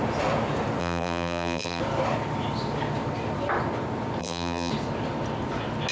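Steady kitchen noise with three sharp clinks of dishes or utensils, roughly two seconds apart, and faint voices underneath.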